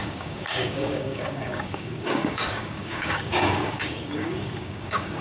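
A spoon clinking and scraping in a ceramic bowl as a toddler scoops food: several sharp clinks a second or so apart, the loudest about half a second in, with softer scraping between.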